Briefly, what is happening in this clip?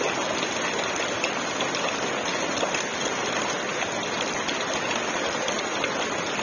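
Steady splashing of water, many small drop-like ticks over an even hiss, without a break.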